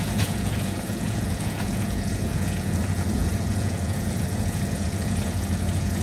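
Chicken, tomato and spice mixture simmering faintly in a frying pan on a gas burner, under a steady low hum.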